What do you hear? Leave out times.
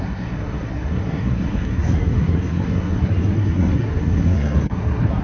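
Outdoor city ambience.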